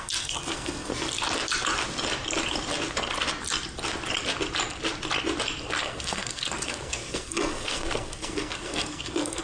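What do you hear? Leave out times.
Juicy blood orange wedges being bitten, sucked and chewed close to the microphone. The sound is made up of many small wet clicks and crackles, with no pause.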